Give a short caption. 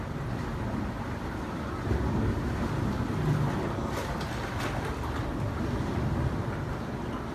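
Sea water washing and lapping through a narrow rock gully, with wind rumbling on the microphone.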